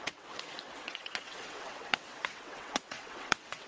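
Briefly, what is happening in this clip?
Cut leafy branches and bamboo poles being handled and dragged, with frequent sharp cracks of snapping twigs and knocks, over a steady wash of shallow water.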